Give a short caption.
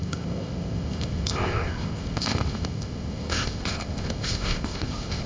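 Scissors cutting through a paper shipping envelope: quiet snips and paper rustling.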